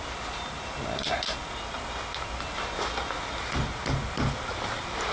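Sharp metallic clicks and knocks from a hand working a milling vise and its wrench: a few light clicks in the first half, then three louder knocks about a third of a second apart around four seconds in.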